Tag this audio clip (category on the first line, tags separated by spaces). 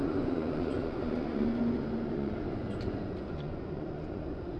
Sound effects > Vehicles
tramway vehicle